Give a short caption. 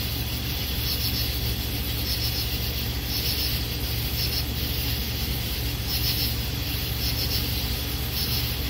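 Night insects chirping.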